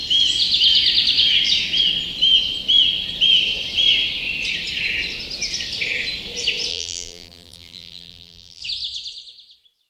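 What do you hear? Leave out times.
A dense chorus of many songbirds, with overlapping chirps, whistles and rapid trills.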